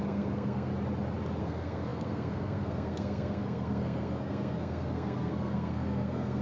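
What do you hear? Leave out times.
Steady low mechanical hum over an even rushing noise.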